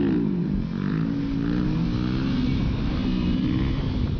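Motorcycle engine running loudly under way, its pitch repeatedly rising and falling with throttle changes, over a steady rushing noise.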